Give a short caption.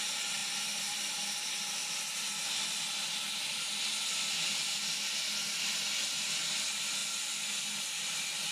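A 100-year-old saddle-tank steam locomotive standing in steam, giving off a steady, continuous hiss of escaping steam, with a low steady hum underneath.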